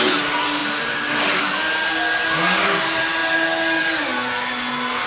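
Electric motor and propeller of a small indoor RC model aeroplane whining. The pitch steps down and up with the throttle, and the tone sweeps as the plane passes close by, once at the start and again about two and a half seconds in.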